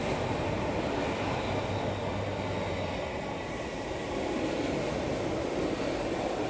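Electric multiple-unit passenger train running past close by on a curve: a steady rumble of wheels on rail as the carriages go by, with a thin high tone joining a little over halfway through.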